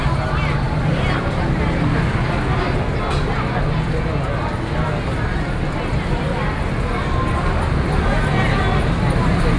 Zhongzheng Rd., Tamsui District - walking on the Road
walking on the Road, Many tourists, Various shops voices
Please turn up the volume a little. Binaural recordings, Sony PCM D100+ Soundman OKM II
Danshui District, New Taipei City, Taiwan, 5 April 2014